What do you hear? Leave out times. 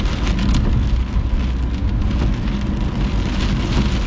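Rain falling on a moving car in steady rain, over the car's steady low rumble of tyres on the wet road.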